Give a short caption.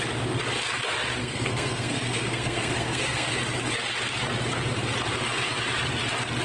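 A loud steady low machine hum with a hiss over it, and some rustling and handling noise as packaging is unwrapped.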